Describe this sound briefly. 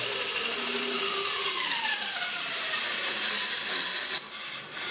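Bandsaw running and ripping a small bark-covered log lengthwise in a sled, the blade cutting steadily through the wood.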